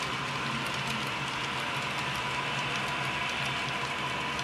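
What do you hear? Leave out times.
HO-scale model freight cars rolling along the track, their small wheels making a rapid, irregular clicking patter over the rail joints, over a steady hum.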